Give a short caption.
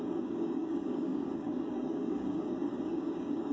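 Gas burner running with a steady roar, unchanging while the heated O1 tool-steel blade sits in the oil quench.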